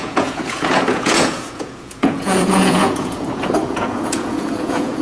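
Mopping with a plastic mop bucket and wringer: sharp knocks and clatter of the mop and wringer, then a steady scraping rub of the mop and bucket across the tile floor.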